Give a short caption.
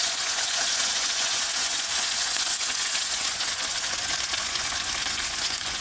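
Potato strips sizzling steadily as they fry in oil in a nonstick pan on a portable butane stove.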